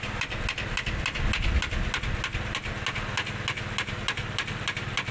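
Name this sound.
hammer and chisel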